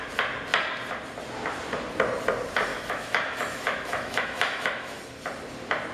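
Chef's knife slicing a red onion into julienne strips, the blade knocking on the cutting board in a quick, slightly uneven run of chops, about two or three a second.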